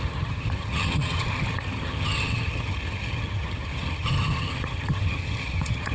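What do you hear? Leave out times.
Windsurf board skimming over choppy water: water slapping and splashing against the hull.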